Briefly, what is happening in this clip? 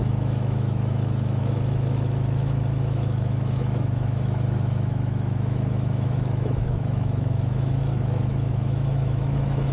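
Honda Rancher ATV's single-cylinder engine running steadily as the quad rolls through grass.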